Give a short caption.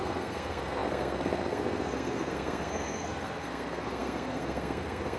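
A commuter train running into a station and drawing to a stop, its rumble building up.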